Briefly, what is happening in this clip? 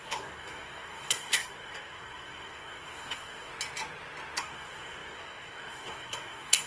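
Light metal-on-metal clicks and taps of steel blocks and a steel rod being positioned on a lathe's cross-slide, about a dozen scattered knocks over a faint steady hiss.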